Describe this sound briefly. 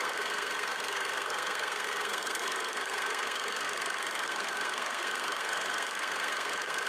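8mm film projector running: an even mechanical whir with a constant high whine, unchanging throughout.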